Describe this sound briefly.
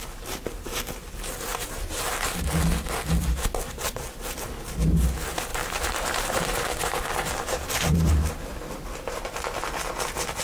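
Shaving brush working lather over a stubbled face: a continuous wet crackling and squishing.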